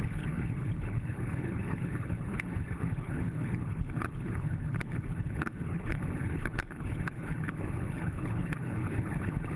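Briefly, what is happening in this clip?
Steady wind rush and road rumble on the microphone of a handlebar-mounted camera on a moving bicycle, with frequent small clicks and rattles as the bike rolls over rough pavement.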